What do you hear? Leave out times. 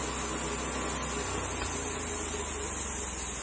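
Small gasoline engine on a homemade bandsaw mill running with a steady hum.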